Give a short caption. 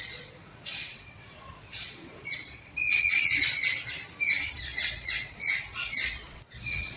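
Birds chirping: bursts of quick, high notes repeated phrase after phrase, with short pauses between the bursts.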